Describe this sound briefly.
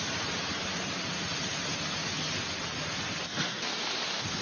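Fast muddy floodwater and landslide debris rushing down a hillside as a steady, even rush of noise.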